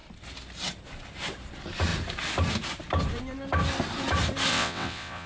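Repeated rubbing or scraping strokes on a hard surface. From about two seconds in, each stroke ends in a dull knock, roughly every half second.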